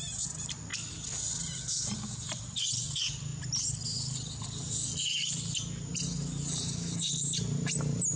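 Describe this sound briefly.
Young long-tailed macaque screaming in distress.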